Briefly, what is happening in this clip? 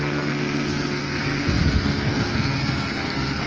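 Portable fire pump engine running hard.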